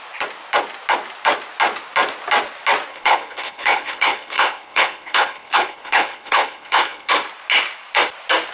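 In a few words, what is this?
hand tool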